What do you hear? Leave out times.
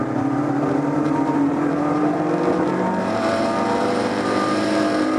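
A BMW 318is race car's four-cylinder engine heard from inside the cabin at racing speed, revving up through the gears and dropping back again and again.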